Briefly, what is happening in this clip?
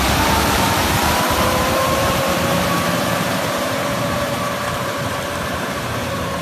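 Kubota M6040SU tractor's diesel engine running steadily as it works through a flooded rice paddy on steel cage wheels, with a whine that wavers slightly in pitch over the engine note.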